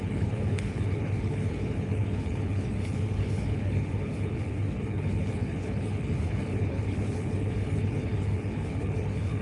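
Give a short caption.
Steady drone of an ATR 72 turboprop airliner's engines and propellers heard inside the passenger cabin, dominated by a constant low hum.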